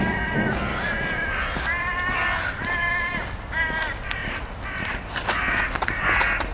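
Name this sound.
bird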